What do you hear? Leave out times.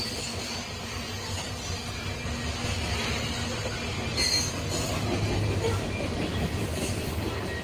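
A CSX coal train's open-top hopper cars rolling past: a steady rumble of steel wheels on rail that swells and eases, with brief high wheel squeals now and then.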